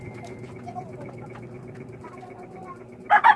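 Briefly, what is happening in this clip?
Small parts and tools handled on a workbench: two sharp clicks.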